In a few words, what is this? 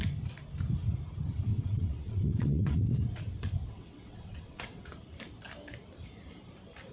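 cards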